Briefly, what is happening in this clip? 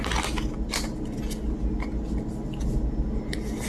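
A stack of Pokémon trading cards being handled and slid between the fingers: faint, scattered flicks and rustles of card stock.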